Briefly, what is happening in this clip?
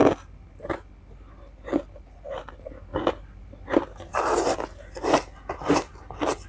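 Close-miked crunching and chewing of shaved ice.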